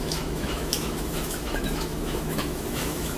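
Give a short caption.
A chihuahua whimpering faintly now and then, with scattered small clicks from eating at the table, over a steady low hum.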